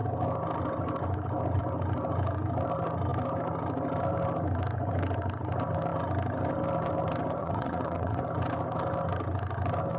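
Quad-bike engine running at a steady idle close by.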